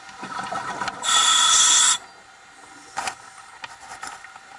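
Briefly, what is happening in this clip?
A scuba diver breathing through a regulator underwater, two breaths.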